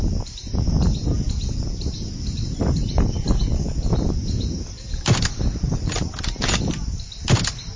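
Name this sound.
insects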